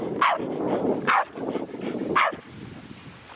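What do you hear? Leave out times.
A dog barking in play.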